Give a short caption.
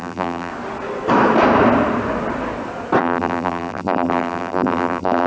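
Padel rally.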